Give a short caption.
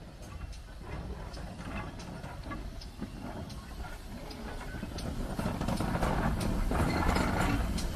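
Steam tank locomotive running past at low speed.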